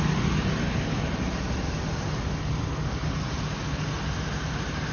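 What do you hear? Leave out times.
Car engine idling, a steady low hum, with a thin steady high tone above it.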